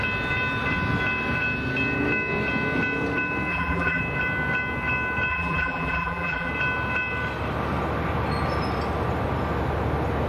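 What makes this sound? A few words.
train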